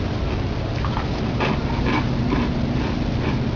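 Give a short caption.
A person eating crunchy cereal from a bowl: scattered faint crunches and clicks from chewing and the spoon, over a steady low hum.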